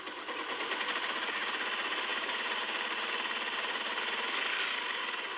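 Small electric motor and gears of a motorized metal construction-set model truck running, with a steady fast rattle from the bolted metal parts.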